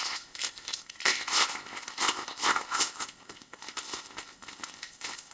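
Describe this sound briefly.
Foil wrapper of a 2019 Panini Prizm football card pack being torn open and crinkled by hand.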